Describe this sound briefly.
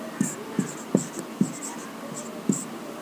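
Marker pen writing on a whiteboard.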